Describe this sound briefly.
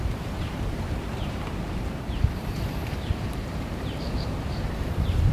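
Outdoor nature ambience.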